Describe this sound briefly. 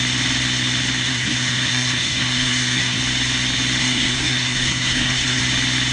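Cessna 172S's four-cylinder Lycoming IO-360 engine and propeller running steadily in flight on approach to landing, heard from a camera on the wing strut with air rushing past.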